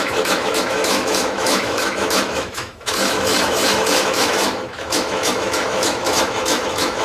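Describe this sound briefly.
A power driver runs in three long stretches with a rapid, even rattle, working on the two bolts that hold a bench vise to the workbench.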